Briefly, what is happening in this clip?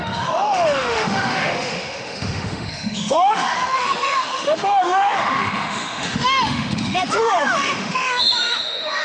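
Basketball game sounds on a hardwood gym court: the ball bouncing on the floor, sneakers squeaking and voices calling out.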